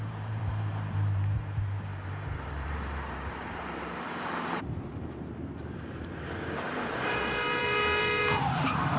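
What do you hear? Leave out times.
Car engine running and growing louder as an Audi saloon approaches.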